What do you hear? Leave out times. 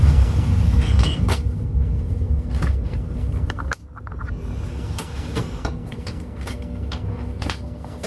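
Cab noise of an ÖBB class 1016 electric locomotive under way.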